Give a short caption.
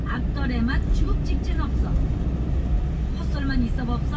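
A car being driven on city streets, heard from inside: steady road and engine rumble.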